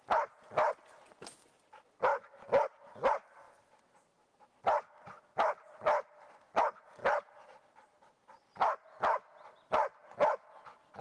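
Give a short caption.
East Siberian Laika barking at a wild boar it is holding at bay.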